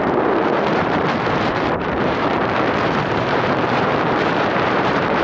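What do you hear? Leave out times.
Steady wind rushing over the rider-mounted camera's microphone on a fast mountain-bike descent, mixed with the rumble of the tyres rolling over loose gravel and dirt.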